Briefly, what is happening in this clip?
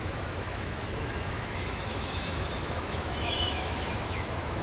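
Steady hiss of falling rain over a low rumble.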